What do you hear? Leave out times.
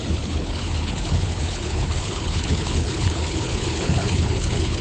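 Inside a car driving through heavy rain on a wet road: a steady low rumble of tyres and engine under a constant hiss of rain and spray on the car.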